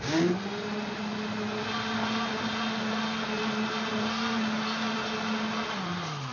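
Countertop blender blending a chocolate milkshake of milk, ice cream and grated chocolate. The motor starts with a rising whine just after the start, runs steadily, then winds down with a falling pitch near the end.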